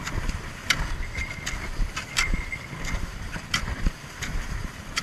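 Cross-country skis sliding over spring snow, with a sharp click about once a second as each ski pole is planted, over a steady rushing of the glide and wind on the microphone.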